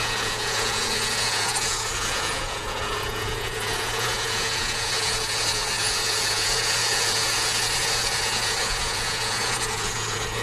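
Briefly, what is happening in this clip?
Turbocharged Toyota Avanza running at road speed, with a steady engine tone and road noise.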